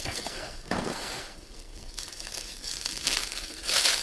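Clear plastic wrap crinkling as hands handle a plastic-wrapped cardboard box, in irregular crackles that get louder near the end.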